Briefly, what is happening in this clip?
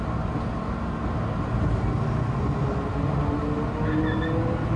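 Meitetsu electric train running, heard from the driver's cab: a steady rumble with a faint whine, and a few clicks of the wheels over rail joints.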